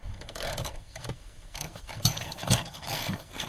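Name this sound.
footsteps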